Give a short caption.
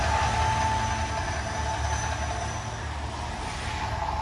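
Loud, deep continuous rumble of a man-made volcano attraction's eruption show, as gas-fed fireballs shoot up from it.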